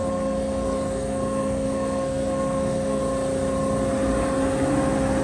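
Behringer HBM440A horizontal bandsaw running under power: a steady mechanical hum with several steady tones, and a fainter higher tone pulsing on and off.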